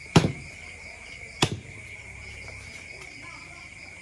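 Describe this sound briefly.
Cleaver chopping pork belly on a wooden chopping block.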